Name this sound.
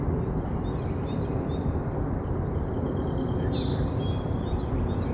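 songbird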